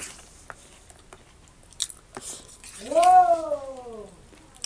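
A cat meows once about three seconds in: one drawn-out call that rises briefly and then falls in pitch. Around it are quiet chewing and light clicks of a plastic spoon.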